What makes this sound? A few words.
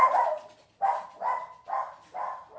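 dog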